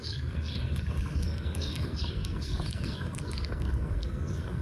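Small birds chirping in the background, a quick series of short high notes sliding downward, over a steady low rumble.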